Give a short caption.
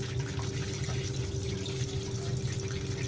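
Battered chicken pakoras deep-frying in hot oil in a kadai: a steady sizzle full of fine crackles, with a steady hum underneath.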